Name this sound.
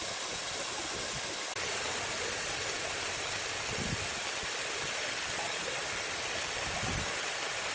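band saw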